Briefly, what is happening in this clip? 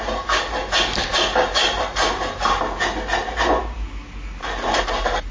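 Small palm plane shaving the sawn side of a padauk guitar headstock, in a quick series of short cutting strokes, to true the edge straight and square.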